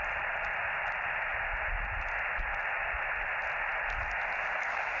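Steady hiss of band noise from a portable QRP ham radio receiver on single sideband, with no station coming through while the operator listens for a weak, fading reply.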